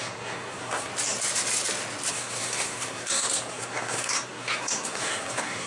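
Small objects being handled on a wooden coffee table: irregular light clicks and rustles.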